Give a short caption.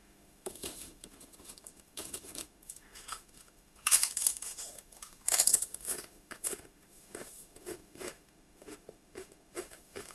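Close-up handling of a small blue case: scattered sharp clicks and taps.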